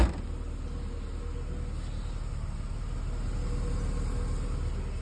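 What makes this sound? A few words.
knock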